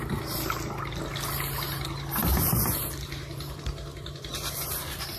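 A steady low motor hum over faint water sounds, with a brief louder sound about two and a half seconds in.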